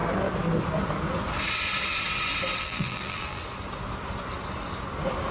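Coffee machine hissing for almost four seconds, starting and stopping sharply.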